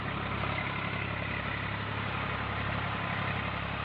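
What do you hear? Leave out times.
Sonalika tractor engine running steadily while it drives a Shaktiman paddy thresher.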